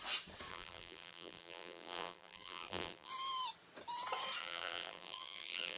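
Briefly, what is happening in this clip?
Three-and-a-half-week-old kittens mewing over and over in short, high calls that rise and fall in pitch, the later calls higher and louder, with brief rustles on the bedding in between.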